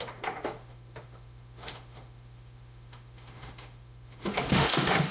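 Cast iron frame of an old Chandler & Price platen press being worked with a long steel pry bar: a few metallic knocks and scrapes, then about four and a half seconds in a loud clattering rumble as the heavy frame tips over onto the wooden pallets.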